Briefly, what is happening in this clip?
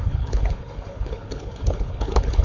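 Computer keyboard typing and mouse clicks.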